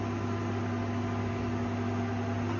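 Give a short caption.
A machine running with a steady, even hum.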